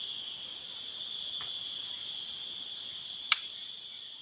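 Steady high-pitched drone of an insect chorus, with a single sharp click about three and a half seconds in; the sound fades gradually near the end.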